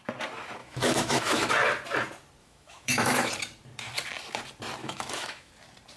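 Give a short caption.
A knife sawing and scraping through a corrugated cardboard pizza box lid and the pizza beneath it, in separate strokes.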